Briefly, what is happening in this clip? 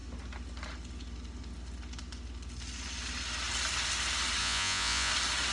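Chicken strips frying in soy sauce in a frying pan.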